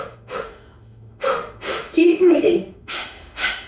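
A woman's voice giving short, rhythmic exercise cues and effortful breaths, about two a second, with one longer voiced sound a little past the middle.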